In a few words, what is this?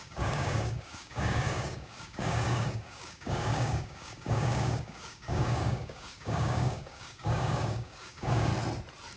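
bellows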